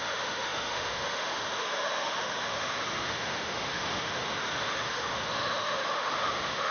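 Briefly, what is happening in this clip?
Zapata Flyboard Air's small kerosene-burning jet turbines running in flight: a loud, steady jet whoosh whose tone slowly sweeps up and down as the machine moves.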